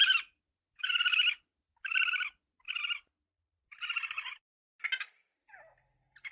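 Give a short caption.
Raccoon calling.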